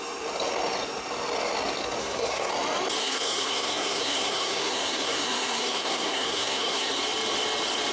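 KitchenAid stand mixer running at full speed with its shaved ice attachment, the blade grinding a frozen ice puck into shaved ice: a steady motor and scraping grind that grows louder about three seconds in, then holds steady.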